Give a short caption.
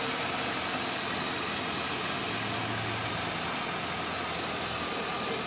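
Chevy Silverado's Vortec V8 started.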